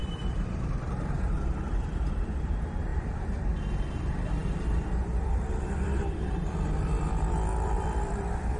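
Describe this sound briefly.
Steady low rumble of vehicle engines and street traffic.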